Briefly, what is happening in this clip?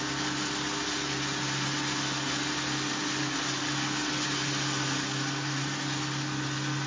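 Hoover Turbomaster U4362 upright vacuum cleaner running on carpet: a steady motor hum with a continuous hiss of air.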